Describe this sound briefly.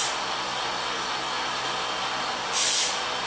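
Home-built bandsaw-mill blade sharpener running.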